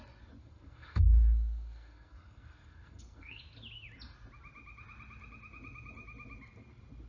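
A heavy rock lifted overhead for a power clean is dropped onto the forest floor: one deep thud about half a second in. Then a songbird gives a few falling notes and a rapid, even trill.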